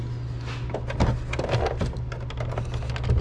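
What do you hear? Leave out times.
Irregular plastic clicks, creaks and knocks as the clear lens cover of a 2003–07 GM truck gauge cluster is slid back and pried off its retaining clips, over a steady low hum.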